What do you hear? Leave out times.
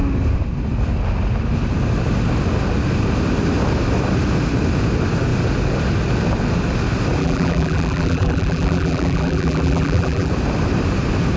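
BMW E30's M20 straight-six revving up and down hard while drifting, with tyres squealing and skidding.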